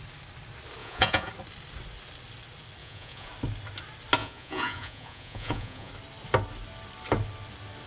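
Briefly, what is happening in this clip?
Ribs sizzling on the hot grill plate of a Ninja Foodi XL indoor grill as they are turned with a metal fork and spatula. A steady sizzle runs under irregular clinks and scrapes of the utensils against the plate, a few of them sharper and ringing.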